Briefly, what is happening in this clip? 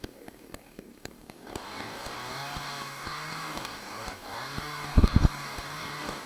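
Two-stroke New West 628 chainsaw cutting into rain tree wood, the engine revving up and falling back again and again as the chain bites and eases off between cuts.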